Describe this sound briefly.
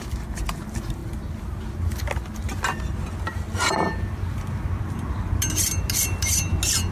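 Kitchen knife being sharpened on a whetstone.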